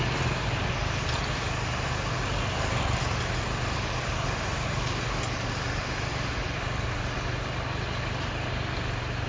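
City street traffic: cars driving past, over a steady low engine hum.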